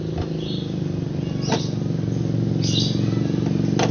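A screwdriver driving a self-tapping screw into the sheet-metal body of a portable gas stove, with two sharp metal clicks, about one and a half seconds in and near the end. A steady low hum runs underneath and is the loudest sound throughout, and birds chirp now and then.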